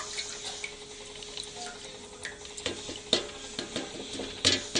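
Milk trickling from a carton into a steel pot, then several sharp knocks and clatters from about two and a half seconds in as the carton and pot are handled.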